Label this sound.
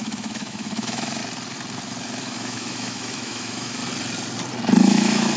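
ATV engine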